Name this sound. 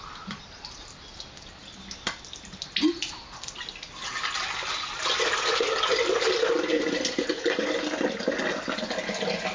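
water tap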